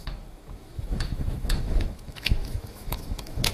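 Whiteboard markers being handled and written with on a whiteboard: about half a dozen sharp clicks and taps spread over a few seconds, the loudest near the end.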